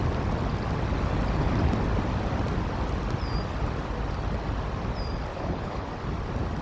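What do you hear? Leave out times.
Wind gusting over an outdoor microphone.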